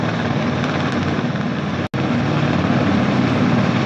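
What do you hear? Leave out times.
Helicopter hovering, with a steady rotor and engine noise.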